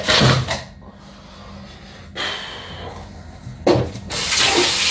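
Clatters and knocks of kitchen handling, the loudest just after the start and about four seconds in, then a tap is turned on and water runs steadily into the sink.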